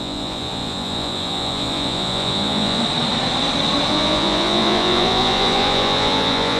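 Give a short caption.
Stockholm metro train pulling out of the station.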